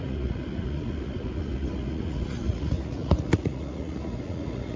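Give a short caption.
Car driving slowly, heard from inside the cabin: a steady low rumble of engine and tyres, with a few sharp knocks and clicks.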